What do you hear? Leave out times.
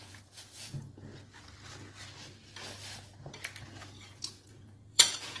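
Cutlery clinking and scraping against a bowl during a meal: scattered sharp clinks.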